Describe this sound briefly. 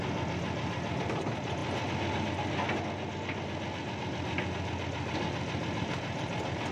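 Backhoe's diesel engine running steadily, heard from inside the operator's cab, with an even, fast-knocking engine pulse.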